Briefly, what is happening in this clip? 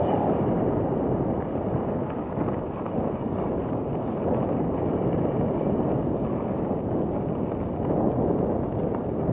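Mountain bike rolling over a dirt singletrack, heard as a rushing of wind on the microphone and tyre noise that swells and eases, with a few sharp clicks and knocks from the bike over rough ground.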